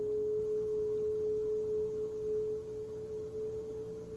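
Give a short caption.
Electric potter's wheel spinning.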